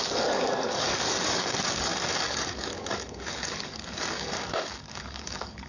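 Clear plastic packaging bag crinkling and rustling as it is handled, loudest in the first half. Two sharp clicks follow, one about three seconds in and a louder one near five seconds.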